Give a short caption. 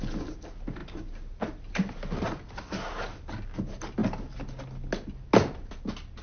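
A suitcase being packed on a bed: clothes rustling and irregular knocks.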